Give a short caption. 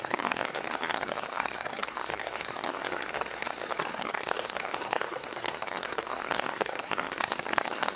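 Heavy rain pouring down steadily, a dense patter of drops hitting hard surfaces.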